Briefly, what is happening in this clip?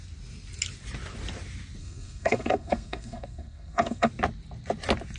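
Sharp plastic clicks and snaps from a Mercedes ML350 center console lid latch being handled and pressed.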